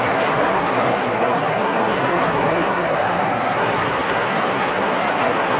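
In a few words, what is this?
wind noise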